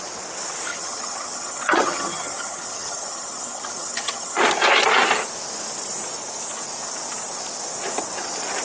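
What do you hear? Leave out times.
Insects chirring steadily in a high, even drone.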